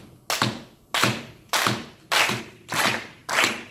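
A steady rhythm of sharp percussive strikes, evenly spaced a little under two a second, each with a short ringing tail.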